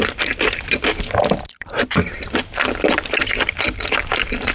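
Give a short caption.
Close-miked chewing of a mouthful of food: rapid, wet mouth clicks and crackles with brief pauses.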